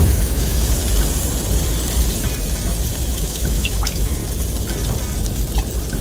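Ribeye steaks sizzling steadily on a grill, with a few faint light clicks.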